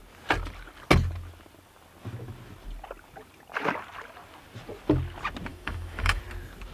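Sharp splashes and knocks at the side of a boat, about five spread over several seconds, as a hooked pike thrashes at the surface and is netted.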